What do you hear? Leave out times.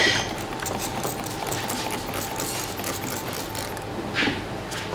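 A machine clattering.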